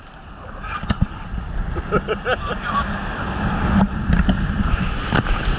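Sea surf washing in around a GoPro held low in the shallows, a steady rush of water with a few sharp splashes against the camera and wind on the microphone.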